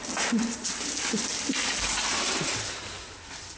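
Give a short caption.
Alabai puppy moving about, its steps pattering.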